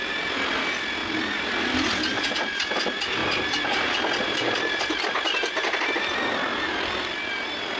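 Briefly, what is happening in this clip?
Electric die grinder mounted in a lathe's tool post as a tool-post grinder for the bore of a driveshaft yoke.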